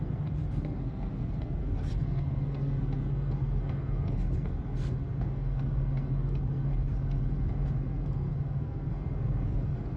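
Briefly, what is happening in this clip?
Inside a car cruising on an expressway: a steady low hum of engine and tyre noise.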